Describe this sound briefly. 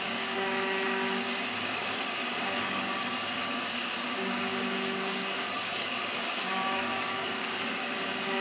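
End mill on a CNC mill cutting a pocket in cast iron: a steady machining noise from the spindle and cutter.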